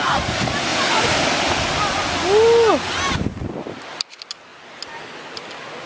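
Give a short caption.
Beach ambience.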